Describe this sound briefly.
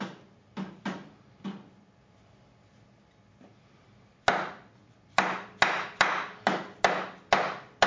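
Rubber-faced dead blow hammer striking a block of wood to drive a tight-fitting exhaust gasket into a motorcycle exhaust port. First comes a run of light, quick taps.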